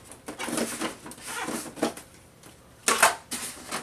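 Styrofoam packaging being handled: foam rubbing and scraping against foam in a string of short, irregular scrapes, the loudest about three seconds in.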